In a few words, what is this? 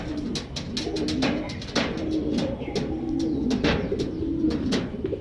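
pigeon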